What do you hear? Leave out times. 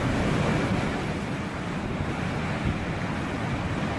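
Hurricane-force wind and heavy rain: a loud, steady rush, with wind buffeting the microphone.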